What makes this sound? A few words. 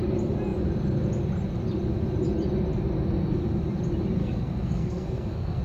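ambient noise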